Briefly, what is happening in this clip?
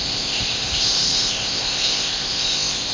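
Robust cicadas (minmin-zemi, Hyalessa maculaticollis) singing in a tree: a dense, continuous high-pitched buzz that pulses in strength.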